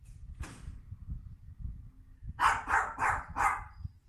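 A small dog barking four times in quick succession, starting a little past halfway through.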